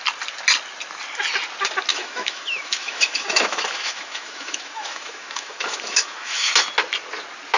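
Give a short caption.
Chickens clucking and chirping, with scattered sharp clicks and clinks of eating from steel plates.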